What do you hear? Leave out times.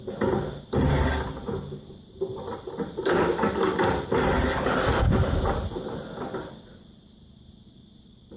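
Repeated clicks and knocks of a toilet cistern's plastic push-button and lid being pressed and worked by hand, as the flush sticks.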